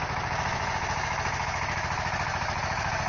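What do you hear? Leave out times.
Rhino tractor engine running steadily with a rapid, even chugging as the tractor works, puddling a paddy field.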